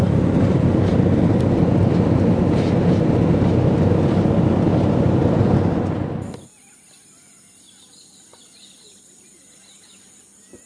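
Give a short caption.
Loud steady road and engine noise inside a car travelling at highway speed.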